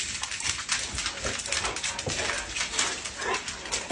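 Claws of several large dogs clicking and tapping on a laminate floor as the pack trots in together, in a quick, uneven patter.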